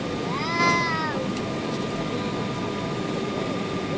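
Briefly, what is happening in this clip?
Boeing 777-200 passenger cabin noise on descent: the steady rush of engines and airflow with a thin steady whine.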